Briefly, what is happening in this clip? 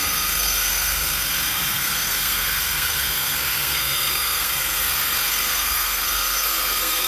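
Kobalt XTR cordless drill spinning a drill-brush scrubber against a foamy floor.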